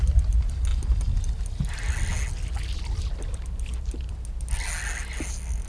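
Low rumble of wind on the microphone over water lapping at a fishing boat. Two brief splashes, about two and four and a half seconds in, and faint clicking from the spinning reel come as a hooked walleye is reeled in.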